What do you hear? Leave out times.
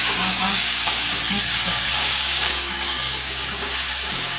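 Sliced onions, green capsicum, cashews and garlic sizzling in hot oil in a wok on high heat, stirred and tossed with a metal spatula. A loud, steady frying hiss.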